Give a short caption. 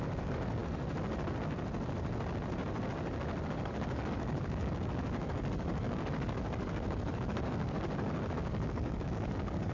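Helicopter in flight, heard from inside the cabin: loud, steady rotor and engine noise.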